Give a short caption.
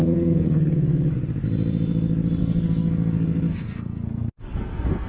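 Benelli 600i's inline-four engine running at low revs.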